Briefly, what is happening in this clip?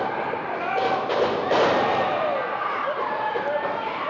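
A pro wrestling match in a large, echoing hall.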